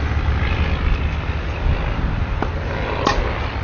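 A single sharp crack of a tennis racket's strings striking a ball, a little past three seconds in, over steady outdoor background noise.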